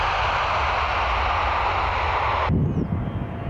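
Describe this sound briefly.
Jet airliner engine noise.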